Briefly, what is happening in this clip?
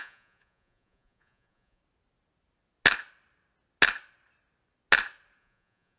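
Pistol-calibre carbine firing five shots.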